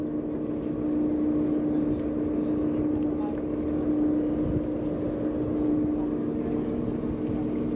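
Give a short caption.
Canal tour boat's engine running steadily as the boat moves slowly along the canal, a low, even hum.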